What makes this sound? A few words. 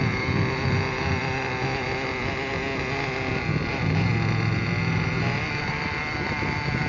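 RC nitro engine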